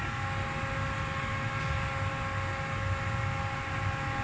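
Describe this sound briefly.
Pilawa hydraulic lift car travelling down, heard from inside the car: a steady hum of several fixed tones over a low rumble.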